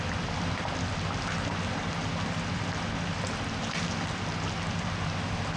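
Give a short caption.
Curry simmering and bubbling in a wok over a gas burner, a steady hiss, with a spatula stirring through it and scraping the pan a few times.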